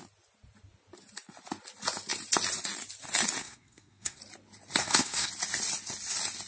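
Cellophane shrink wrap being torn and peeled off a smartphone box, crinkling and crackling in two long stretches with a short pause about halfway.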